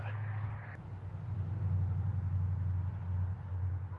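A steady low rumble that grows louder about a second in and holds.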